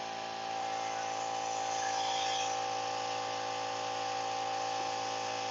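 A steady hum runs throughout, with a faint rubbing of a cheesecloth wiped over a plastic football helmet's shell, a little more audible about two seconds in.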